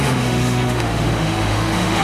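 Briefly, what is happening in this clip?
Idling Peterbilt 320 rear-loader garbage truck with a McNeilus body: its engine speeds up and drops back several times while the hydraulic packer cycles, with scattered clanks and bangs of bulk trash being loaded and compacted in the hopper.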